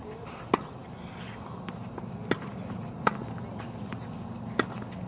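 Tennis balls struck by rackets and bouncing on a hard court in a ground-stroke rally: five sharp knocks at uneven gaps of about one to two seconds.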